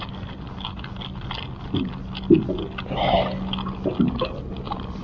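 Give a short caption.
Baitcasting fishing reel being handled and cranked, giving faint, irregular clicks and ticks with a few louder rubs, over a low steady hum.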